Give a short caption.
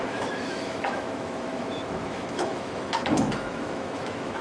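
Small tracked robot's arm mechanism and servos giving off irregular light clicks and ticks over a faint steady whine.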